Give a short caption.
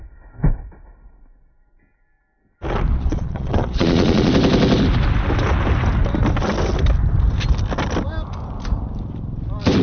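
Belt-fed machine guns, an M240B and an M249 SAW, firing.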